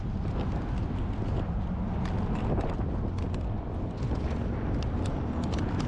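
Wind buffeting the microphone: a loud, steady low rumble, with scattered light clicks.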